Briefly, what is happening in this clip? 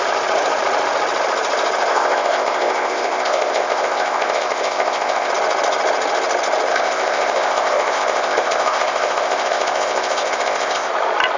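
Homemade wood lathe spinning a turned wooden spindle while a wooden stick is pressed against it to friction-burnish the surface, making a loud, steady rubbing hiss. The wood heats enough to smoke.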